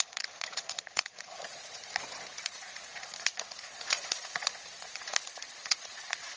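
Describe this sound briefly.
Kindling and split firewood burning as a fire catches, crackling with many irregular sharp pops over a faint hiss.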